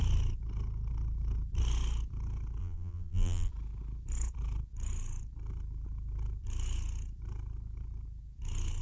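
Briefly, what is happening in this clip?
Domestic cat purring close to the microphone: a steady low rumble.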